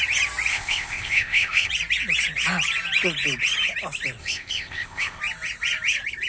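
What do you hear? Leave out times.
A group of goslings peeping without pause, many rapid high calls overlapping.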